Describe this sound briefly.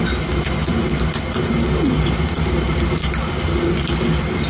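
Eating at a tabletop barbecue grill: scattered light clicks and taps from chewing and from chopsticks on the metal grill plate, over a low steady hum.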